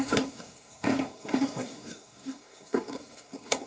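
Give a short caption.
Spatula stirring and scraping a thick onion-tomato masala in an aluminium pressure cooker pot, with irregular scrapes and knocks against the pot.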